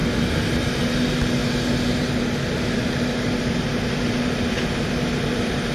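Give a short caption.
Diesel engine of a Takeuchi TB1140 excavator running steadily while the machine works its arm and bucket, a constant low hum with no change in pace.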